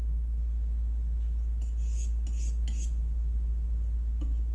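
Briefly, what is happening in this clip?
Knife blade stroked across the 1,000-grit side of a sharpening stone, refining the edge.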